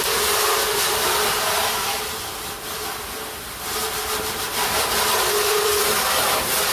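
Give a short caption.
Water from a garden-hose spray nozzle hitting a painted car fender panel.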